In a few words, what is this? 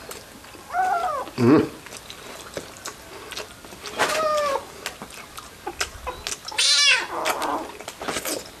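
cat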